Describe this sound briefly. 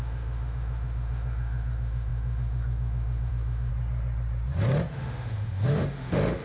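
1980 Chevrolet K10 pickup's engine idling steadily.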